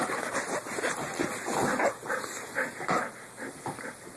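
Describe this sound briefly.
Two dogs, a golden retriever and a white long-haired dog, play-wrestling at close range: irregular short grunts, snuffles and mouthing noises with a few sharp clicks.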